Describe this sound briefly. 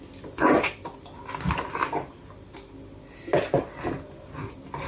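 Plastic spoon stirring catfish pieces through a thick, wet seasoning paste in a plastic bowl: irregular short strokes of mixing and scraping with brief pauses.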